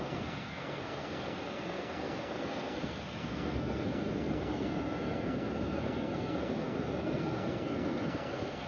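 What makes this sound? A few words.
freight train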